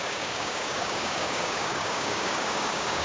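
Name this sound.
stream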